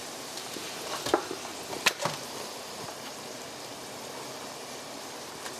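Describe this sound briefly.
Diced salt pork and garlic sizzling steadily in a frying pan while sliced mushrooms go in, with a few sharp knocks and taps against the pan along the way.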